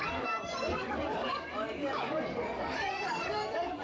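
A crowd of young schoolchildren chattering and calling out all at once, many overlapping high voices with no single voice standing out.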